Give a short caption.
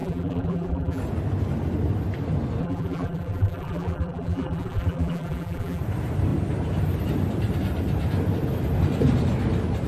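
Freight train of autorack cars rolling past, its steel wheels on the rails making a steady noise.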